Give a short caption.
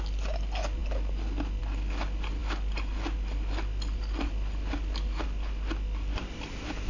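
Humidifier freezer frost being chewed and crunched close to the microphone.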